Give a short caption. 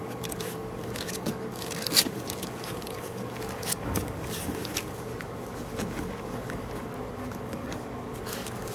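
Pembroke Welsh Corgi puppy gnawing on a toy bone and moving about on carpet.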